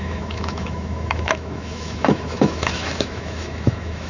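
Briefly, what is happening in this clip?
A cat heaving and retching.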